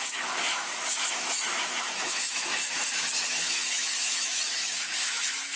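Harbor Freight Portland 1750 PSI electric pressure washer firing its pencil-beam jet against a plastic propane tank cover: a loud hiss of spray over the steady hum of the electric pump motor. Near the end the spray cuts off and the motor winds down with a falling whine, as the machine stops when the trigger is let go.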